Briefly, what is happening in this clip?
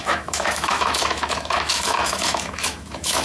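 Plastic cards clicking and tapping against one another as they are handled and slid into a small handbag, in faint, irregular clicks.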